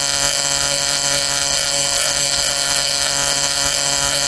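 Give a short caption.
A loud, steady buzzing drone that does not change at all.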